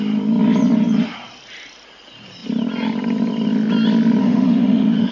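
Lion growling in two long, rough bouts. The first ends about a second in, the second starts about halfway through and cuts off abruptly near the end.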